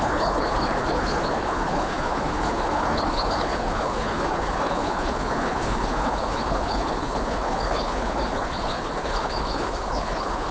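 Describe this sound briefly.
Small birds chirping in short runs of quick high notes, again and again, over a steady low rushing background noise.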